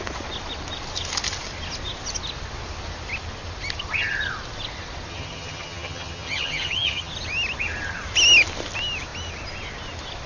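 Small birds chirping: scattered short chirps, with a cluster of them in the middle and a few downward-gliding calls, over a steady low background hum. There is a brief burst of noise about a second in, and a louder, short one about eight seconds in.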